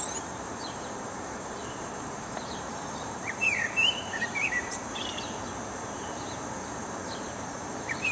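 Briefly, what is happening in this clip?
Male common blackbird singing from a rooftop.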